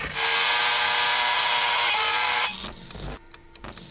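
Electric RC truck's brushless motor and drivetrain whining steadily at high revs for about two seconds. It then cuts to a run of choppy static crackles and clicks.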